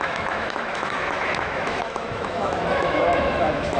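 Scattered handclaps from a few people in a large hall: sharp, irregular claps for about two seconds, one louder than the rest near the middle, then dying away under a murmur of crowd voices.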